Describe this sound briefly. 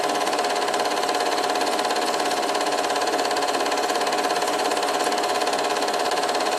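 8mm film projector running: a steady mechanical hum with a constant mid-pitched whine over hiss.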